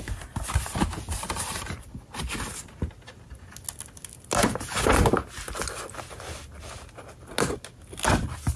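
A cardboard J-slip being slid off a metal steelbook Blu-ray case, making papery scraping and rustling. A few louder knocks and scrapes come as the case is handled, about halfway through and again near the end.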